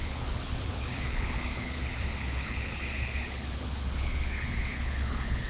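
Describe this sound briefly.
Night chorus of calling frogs.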